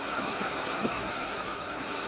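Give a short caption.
Fast-flowing river water rushing steadily, a continuous even roar of moving water.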